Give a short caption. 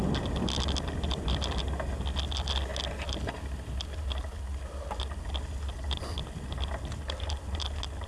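Bicycle rolling over a gravel track, heard from a camera mounted on the bike: a steady low rumble with frequent rattling clicks from the bumpy surface.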